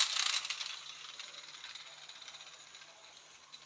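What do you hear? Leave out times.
The aluminium T-handle of a bearing press is spun freely down its threaded rod toward a bicycle freehub: a few sharp metal clicks.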